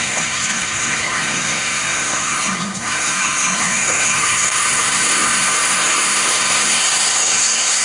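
Steady high whine of the RC paddle-wheel boat's two small electric motors (knock-off Lego L motors) driving the paddle wheels. There are a few light clicks just after the start. The whine dips briefly about two and a half seconds in and climbs back in pitch, grows louder as the boat comes near, then drops off sharply near the end.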